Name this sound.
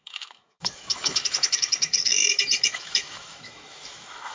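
guineafowl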